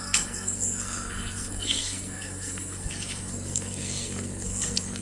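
Birds calling: three short calls about a second apart in the first half, with a few fainter, higher chirps.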